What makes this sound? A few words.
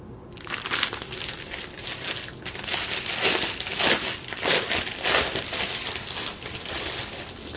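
plastic bag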